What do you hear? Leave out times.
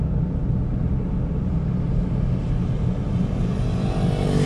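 Steady engine and tyre rumble of a car driving slowly, heard from inside the cabin.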